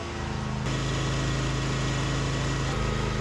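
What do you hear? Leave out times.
Kawasaki FS600V V-twin engine on a zero-turn mower running steadily, in several short spliced takes with sudden jumps in pitch between them.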